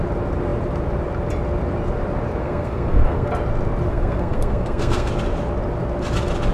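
Diesel locomotive idling with a steady hum, with a few short bursts of hiss over it in the second half.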